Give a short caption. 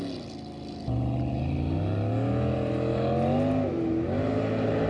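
582-cubic-inch, roughly 1000 hp jet boat engine running hard at high revs.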